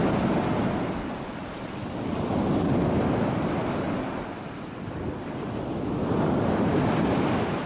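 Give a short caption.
Sea waves breaking and washing against a shore of large boulders.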